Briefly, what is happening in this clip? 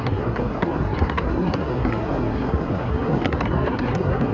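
Steady road and tyre noise of a car driving through a road tunnel, with many scattered sharp clicks and crackles over it.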